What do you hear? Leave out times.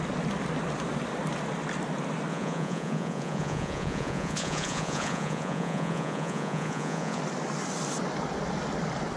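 Wind buffeting the microphone in gusts over a steady wash of river water against a stony bank.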